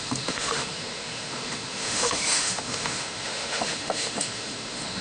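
Small clicks and rustles close to the microphone as a goat noses at it, with a louder rush of noise about two seconds in.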